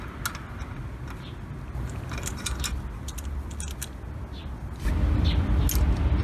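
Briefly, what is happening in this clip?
Irregular metallic clicks and clinks of a 12 mm socket wrench and extension working the exhaust header nuts on a Honda CRF250L.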